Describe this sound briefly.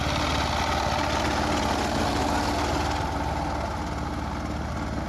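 Power tiller (two-wheel walking tractor) engine running steadily as the machine churns through a flooded, muddy paddy field on cage wheels.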